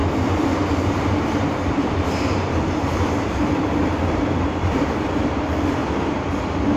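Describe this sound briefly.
Steady running noise heard inside an MTR M-Train electric multiple unit carriage travelling through a tunnel: a constant rumble of wheels on rail with a low hum. A few brief, faint high squeaks cut through it.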